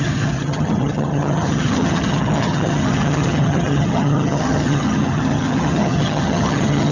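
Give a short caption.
Small motorcycle-rickshaw engine running while driving along a rough road.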